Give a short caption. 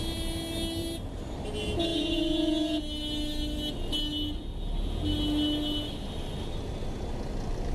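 Dense city traffic with vehicle horns honking again and again.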